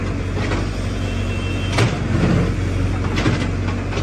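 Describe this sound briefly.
Tata Hitachi mini excavator's diesel engine running steadily at close range.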